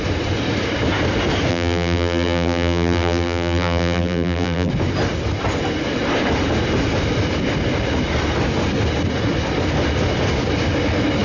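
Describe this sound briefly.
Loaded coal hopper wagons of a long freight train rolling past close by: a steady, loud rumble of steel wheels on rail, with intermittent clicks as wheels cross rail joints.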